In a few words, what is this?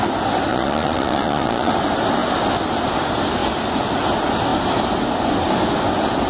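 surf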